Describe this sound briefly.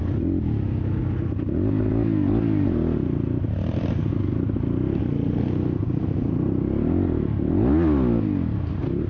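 250 cc dirt bike engine running under load on a rough track, its pitch rising and falling over and over as the throttle opens and closes. Loose stones clatter under the tyres throughout.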